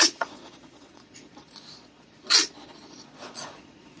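Very young kitten with a blocked nose from a lingering upper respiratory infection sneezing: a short sharp sneeze at the start and a louder one about two and a half seconds in.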